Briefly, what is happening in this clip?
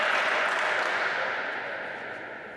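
Spectators applauding after a point in a table tennis match.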